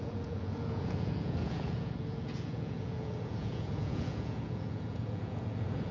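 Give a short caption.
Cabin sound of a MAN NL323F (A22) Euro 6 city bus under way: a steady diesel engine hum with drivetrain whine and road noise.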